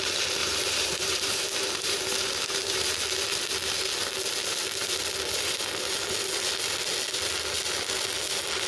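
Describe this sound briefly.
Stick (shielded metal arc) welding with a 2.5 mm rutile electrode on 4 mm steel, powered by a Ruris AS140MMA inverter: the arc crackles and sizzles steadily through one unbroken bead, with a steady hum underneath.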